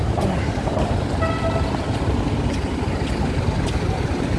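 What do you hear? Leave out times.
Street traffic.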